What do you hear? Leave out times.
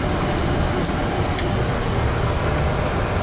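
Steady low rumble and rush of ventilation and fans on a parked Boeing 737 flight deck, engines not yet started.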